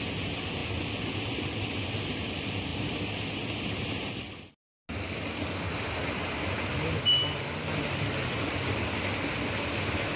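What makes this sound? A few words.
river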